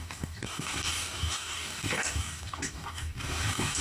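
Old English Bulldog eating from a plastic slow-feeder bowl: irregular crunching and clicking of food against the bowl, with one sharp knock about half a second in.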